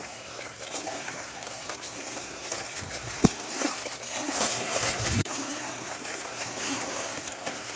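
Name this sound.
water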